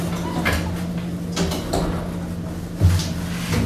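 Otis Gen2 elevator's sliding car doors closing, with a few metallic clicks over a steady low hum. There is a thump about three seconds in.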